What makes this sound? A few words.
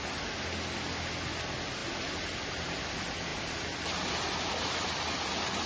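river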